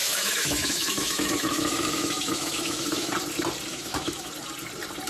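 Scallions, garlic and hot peppers dropped into hot frying oil: a loud sizzle that starts suddenly and slowly dies down, with scattered pops from the moisture in the herbs hitting the oil.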